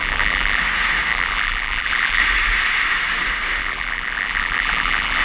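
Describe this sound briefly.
Steady rush of wind and snow hissing under a downhill run on groomed snow, heard through a GoPro camera, swelling and easing slightly.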